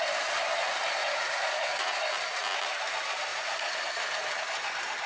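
Battery-powered toy high-speed train's small electric motor running as it rolls along plastic track, a steady high hiss that slowly fades. There are two short clicks about two seconds in.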